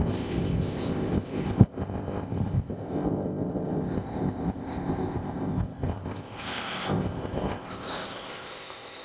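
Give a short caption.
Small step-through moped engine running while under way, with heavy wind buffeting on the microphone.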